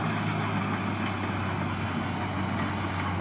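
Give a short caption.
Komatsu D53P bulldozer's diesel engine running steadily under work.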